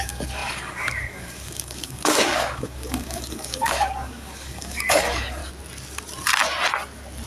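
Dry, gritty sand-and-cement mix crumbled in the hands and poured through the fingers into a plastic basin: irregular grainy crunching and the rustle of falling sand. There are louder bursts a little over two seconds in and again about six and a half seconds in.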